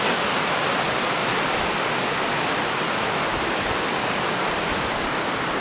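A small river's rapids and low cascades rushing over bedrock, giving a steady, even rush of water.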